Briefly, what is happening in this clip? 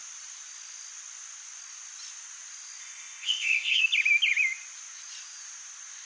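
Rufous-browed peppershrike singing.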